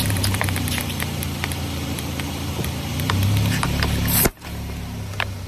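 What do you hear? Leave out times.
Car engine idling while a tyre slowly rolls over a plastic soda bottle, the plastic crackling and creaking as the bottle is flattened and the soda squeezed into a balloon on its neck.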